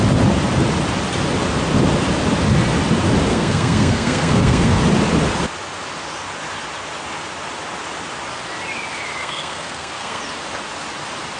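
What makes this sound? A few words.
thunderstorm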